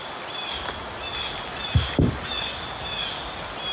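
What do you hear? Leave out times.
A rotary tool with a felt polishing wheel buffing the steel axe head.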